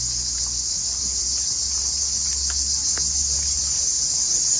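Steady, high-pitched shrilling of cicadas in chorus, with a low steady rumble underneath.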